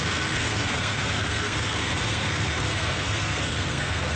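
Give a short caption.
Steady rushing noise with a low rumble underneath, from water gushing out of a freshly drilled borehole at a drilling rig.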